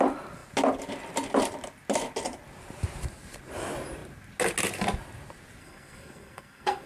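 Pumice and clay pebbles (LECA) clicking and rattling in a clear plastic pot as it is handled and set down into an outer pot. The sound is a string of short, sharp clicks and knocks that thin out towards the end.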